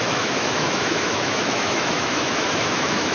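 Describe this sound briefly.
Shallow rocky stream running, a steady rush of water.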